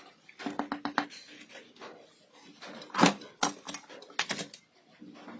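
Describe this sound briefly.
Clicks, taps and scrapes of multimeter probes and metal tools against a welding machine's circuit board as it is tested and handled.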